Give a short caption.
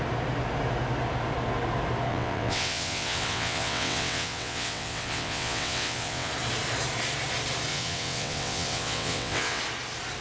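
Motorcycle rear rim spinning fast on a wheel spin-test stand: a continuous whir with a steady low hum under a hiss.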